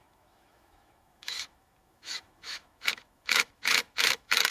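A quarter-inch socket tool tightening a worm-drive hose clamp on a coolant reservoir hose. About eight short ratcheting strokes, which come louder and closer together in the second half.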